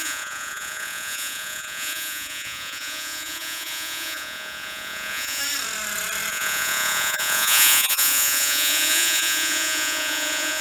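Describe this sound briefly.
Hobao Hyper 7 TQ nitro buggy's Hyper 21 three-port glow engine, freshly repinched and with its missing aluminium head shim added.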